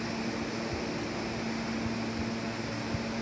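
Steady hum and fan noise of an R160 subway car standing at the platform with its doors open, its air-conditioning and auxiliary equipment running.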